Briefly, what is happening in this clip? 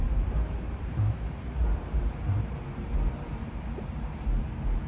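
Wind buffeting the microphone in uneven gusts of low rumble, over a steady outdoor hiss.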